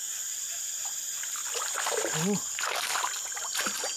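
A small snakehead (kocolan) splashing at the creek's surface as it hits the lure: one brief, sharp splash about three seconds in.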